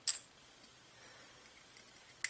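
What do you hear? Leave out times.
Fingers picking and snapping pieces of hard shell off a large Chinese White goose egg.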